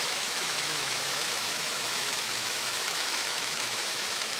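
A row of hanging waterfall fireworks spraying sparks, making a steady, even hiss.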